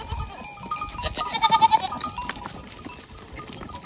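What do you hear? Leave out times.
Sheep and goats of a herd bleating now and then.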